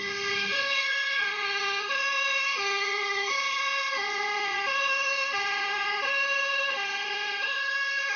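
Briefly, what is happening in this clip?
Two-tone siren of an arriving MAN fire engine, alternating steadily between a low and a high note.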